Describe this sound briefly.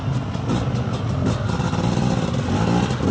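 Enduro dirt bike engines revving hard over and over, the pitch rising and falling as the riders throttle through deep mud and water one after another.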